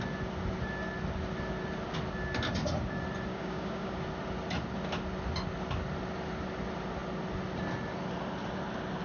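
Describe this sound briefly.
Diesel engine of a crawler rock drill rig running steadily at a constant pitch as the machine tracks onto a lowbed trailer.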